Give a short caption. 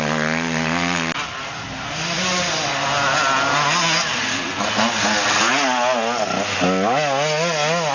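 Enduro motorcycle engines revving hard as several bikes ride past one after another on a dirt track. The pitch keeps rising and falling with the throttle and gear changes.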